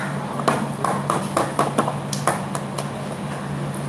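About eight sharp taps in quick succession, roughly four a second, as a sheet of paper is tapped to knock the loose coloured sand off it, over a steady low hum.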